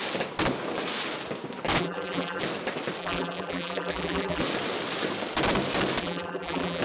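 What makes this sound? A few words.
fireworks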